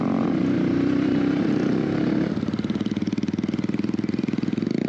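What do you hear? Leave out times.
Dirt bike engine running under way on a rough trail, its pitch rising and falling with the throttle.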